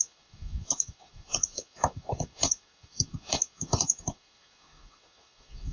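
Computer keyboard keys clicking faintly and unevenly as a short sentence is typed, pausing for about a second and a half before a few more keystrokes near the end.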